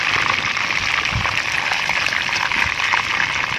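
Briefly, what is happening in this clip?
Hot oil sizzling and crackling steadily in a large pot as breaded chicken pieces deep-fry.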